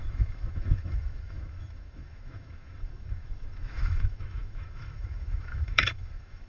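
Skis running and chattering over chopped-up snow, a steady low rumble that surges and eases with the turns. About five and a half seconds in there is one sharp crack as the skier brushes through bare aspen branches.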